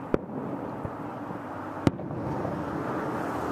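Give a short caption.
Distant fireworks going off.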